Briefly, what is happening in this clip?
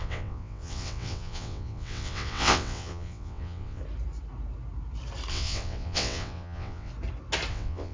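Plastic shrink-wrap being torn off a cardboard iPhone box as it is handled and turned over on a desk: scattered sharp crinkles and taps.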